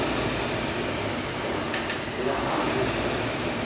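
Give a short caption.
Air rowing machine being rowed: its fan flywheel spins continuously.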